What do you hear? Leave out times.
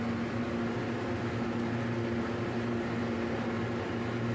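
A steady, even machine hum with a low drone and no change in level.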